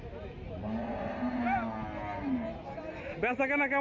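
One long moo from cattle, starting about a second in and lasting nearly two seconds, with a brief rise in pitch midway.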